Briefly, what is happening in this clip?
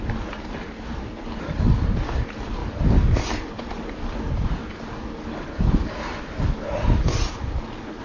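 Mountain bike ridden on a paved road, heard from a handlebar camera: steady wind rumble on the microphone and tyre noise, with scattered knocks and clicks.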